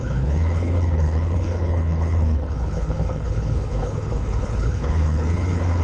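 Vehicle driving in city traffic, heard from on board over steady road and wind rumble. The engine note rises and holds as it accelerates, about half a second in and again near the end.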